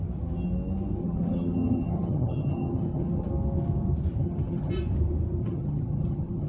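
Electric city bus's traction motor whining from inside the cabin, the whine rising steadily in pitch as the bus accelerates, over road rumble. Two short high beeps come about two seconds apart, and a sharp click with a brief ring sounds about five seconds in.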